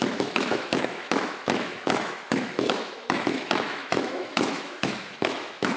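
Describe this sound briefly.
Many hand strikes landing on padded training pads from several pairs working at once.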